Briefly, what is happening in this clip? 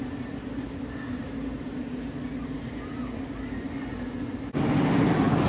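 Rocky Mountain Construction roller coaster.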